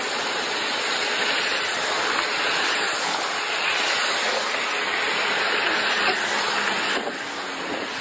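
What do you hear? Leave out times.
Strong storm wind rushing steadily, an even hiss without words or distinct events.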